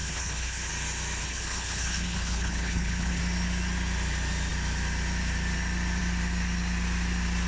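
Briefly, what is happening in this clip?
Large log band sawmill running with a loud, steady machine drone.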